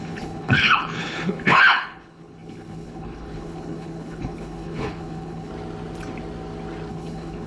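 A man makes two short, throaty vocal sounds, about a half and one and a half seconds in. After that only a faint, steady room hum remains.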